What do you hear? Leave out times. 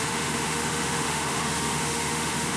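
Kubota DC-105X combine harvester's diesel engine running steadily, with a constant whine over the engine drone.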